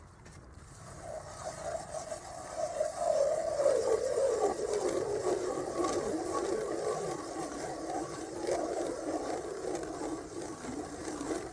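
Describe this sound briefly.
Hand ice auger drilling into river ice as it is cranked round.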